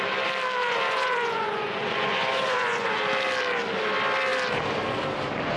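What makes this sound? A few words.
race car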